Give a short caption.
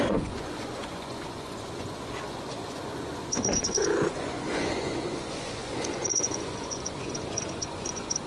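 A cat purring at close range.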